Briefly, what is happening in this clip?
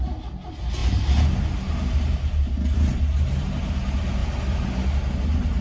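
A 1970 International Scout's engine being started on the key after an oil change.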